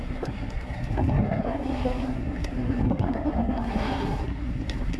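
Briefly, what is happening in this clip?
Underwater sound of a diver breathing.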